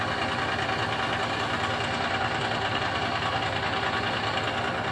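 Fire engine's engine idling steadily.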